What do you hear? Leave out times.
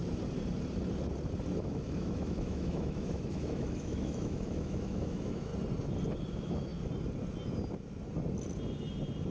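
Motorcycle riding through city traffic: the bike's engine and rushing wind.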